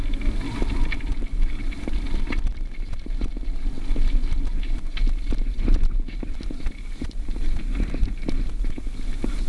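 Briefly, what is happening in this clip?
Mountain bike running fast down a gravel and dirt trail, heard from on the bike: a constant deep wind rumble on the microphone with steady rattling and knocks as the tyres run over stones and roots.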